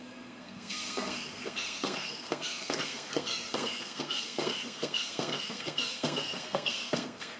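Motorised 3D-printed walking toy robot: its small gear motor whirring while its plastic feet click on the table in an even rhythm, about two steps a second, starting about half a second in.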